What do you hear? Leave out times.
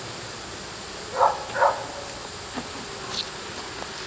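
Honey bees buzzing around an open beehive, with a few sharp knocks and short scraping sounds as wooden hive frames are pried loose with a hive tool and lifted out.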